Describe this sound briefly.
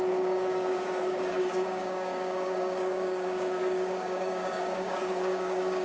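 Hand-held stick blender running steadily in a plastic container of liquid soap mixture, whipping it into a creamy emulsion.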